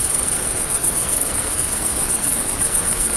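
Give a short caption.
Insects stridulating in the grass: a steady high-pitched chirring with faint regular pulses.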